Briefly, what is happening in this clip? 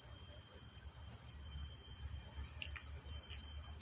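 A steady, high-pitched insect chorus buzzing without a break, over a low rumble. Scattered faint clicks run through it.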